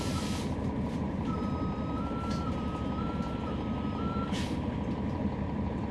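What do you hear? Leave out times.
Inside a NABI 40-SFW transit bus at the rear: the steady low drone of its Cummins ISL9 diesel and ZF Ecolife automatic transmission.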